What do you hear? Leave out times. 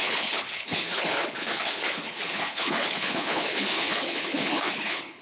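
Metallic foil gift-wrapping paper being torn and crinkled as it is pulled off a cardboard box: a continuous rustle broken by many short, sharp rips.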